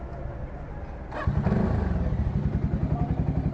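Motorcycle engine, a Voge 300 Rally's single-cylinder, starting about a second in with a short clatter, then idling with a fast, even throb.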